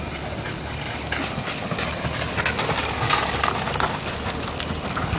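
Horse trotting on arena footing: a steady run of hoofbeats that grows louder as the horse passes close, about two and a half to three and a half seconds in, then fades as it moves away.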